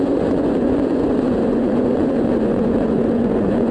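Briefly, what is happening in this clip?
Rushing airflow on a hang glider in free flight, loud wind noise over the frame-mounted camera's microphone, with a steady low hum that wavers slightly in pitch.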